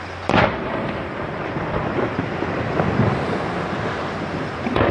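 Aerial firework shells going off: two loud booms about four and a half seconds apart, the first trailing off in an echo, with a few faint pops in between.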